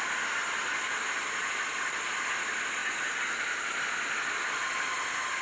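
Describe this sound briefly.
Traub automatic lathe running and cutting metal parts: a steady mechanical noise with a high whine running through it.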